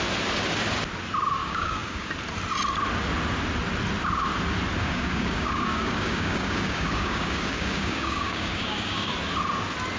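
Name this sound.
bird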